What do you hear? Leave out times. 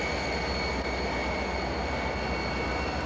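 Santa Fe diesel-electric freight locomotives and train cars rolling past close by, with a steady deep engine hum, continuous rumble and steady high-pitched wheel squeal.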